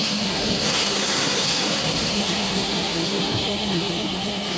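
Air rushing steadily out of a Kampa inflatable awning's air beams through its opened valves as the awning is deflated.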